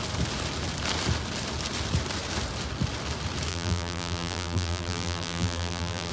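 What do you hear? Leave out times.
Heavy rain striking a moving car, a dense patter of irregular drop hits over a steady low rumble of road and tyre noise.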